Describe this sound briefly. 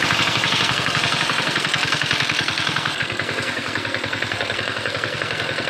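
A Quick Capung Metal hand tractor's small engine running steadily with a rapid, even chugging while it pulls a harrow through a muddy rice paddy.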